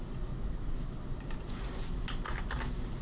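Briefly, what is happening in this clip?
Computer keyboard and mouse clicking.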